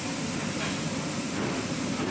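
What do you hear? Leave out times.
Steady mechanical running noise of a Wohlenberg Quickbinder perfect-binding machine, with several short knocks and clunks scattered through it as its actuators move to a new job setting.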